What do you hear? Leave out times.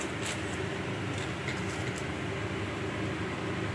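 A steady machine hum.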